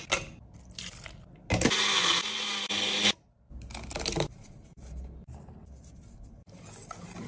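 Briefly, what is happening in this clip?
A run of kitchen sounds: a chef's knife chopping red onion on a cutting board in a few sharp strokes.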